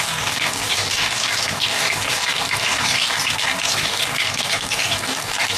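Samosas deep-frying in medium-hot oil in a pan, with a steady, dense sizzle and crackle of bubbling oil as they finish crisping. It cuts off suddenly near the end.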